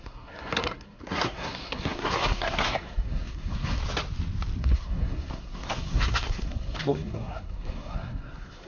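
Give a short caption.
Junk items being handled and moved about: repeated knocks, clatters and rustles.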